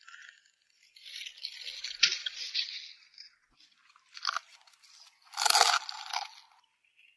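A monkey biting and chewing crunchy food, crunching in irregular bursts, loudest about five and a half seconds in as it takes a big bite.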